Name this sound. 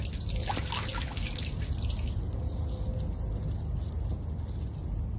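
hose water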